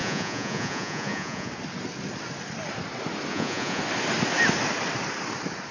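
Steady wind noise buffeting the microphone over water washing in the background.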